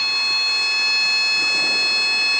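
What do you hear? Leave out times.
Helicopter cabin noise during a practice autorotation descent: a steady rush of rotor and airflow noise under several high, steady whining tones.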